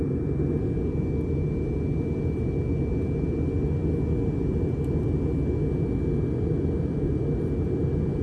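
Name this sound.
airplane cabin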